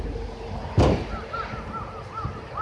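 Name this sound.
log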